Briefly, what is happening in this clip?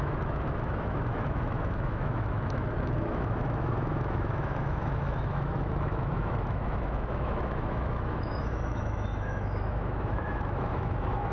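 Motorbike engine running steadily with wind and road rush while riding among other motorbikes in traffic.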